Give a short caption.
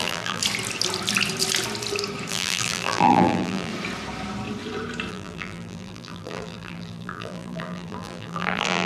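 Water splashing and dripping in a bathroom sink as a wet kitten is scrubbed and lathered by hand, with irregular splashes and rubbing.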